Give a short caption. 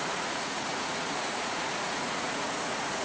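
Raw cashew size grader running: a steady rushing clatter of raw cashew nuts tumbling through the rotating drum screen and pouring out into the sacks below, with a faint steady machine hum under it.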